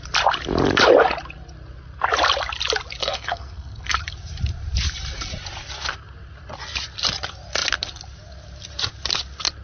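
A hooked carp splashing at the water's surface as it is pulled out on the line, loudest about a second in, with another splash a second later. Then scattered sharp clicks and knocks as the fish hangs from the line and is laid down on wet mud.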